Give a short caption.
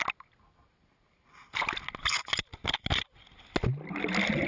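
Lake water splashing and gurgling against a GoPro's waterproof housing as it is pulled through the water on a fishing line. Several bursts of sloshing with sharp knocks come as it breaks the surface.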